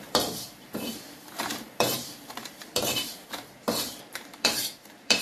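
A utensil scraping and sweeping across a dry wok in quick repeated strokes, close to two a second, as roasted grasshoppers are scooped out.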